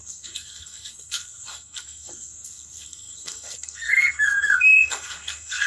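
Male white-rumped shama giving a few short whistled notes about four to five seconds in, after faint clicks and rustles; the male is courting the female.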